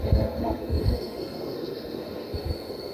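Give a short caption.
An insect buzzing steadily at a high pitch over outdoor ambience, with a few low thumps on the microphone.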